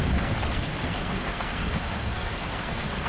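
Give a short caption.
Rain falling steadily.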